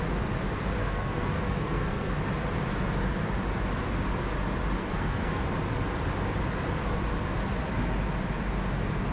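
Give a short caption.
Paint spray booth ventilation running as a loud, steady rush of air.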